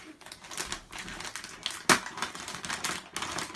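Shiny metallic Christmas wrapping paper being torn and crinkled as a present is unwrapped: a steady run of crackles and rustles, with one sharp, loud crackle a little over halfway through.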